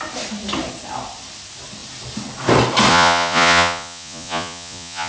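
Kitchen cupboard doors opening and closing while plates are got out, with a burst of knocking and clatter about three seconds in and a sharp click near the end.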